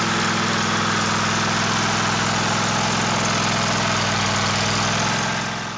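Wood gasifier power unit running, a steady low engine-like hum that fades out near the end.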